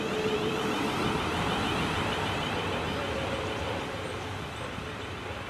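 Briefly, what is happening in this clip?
A train running through the station, loud and steady with a held hum.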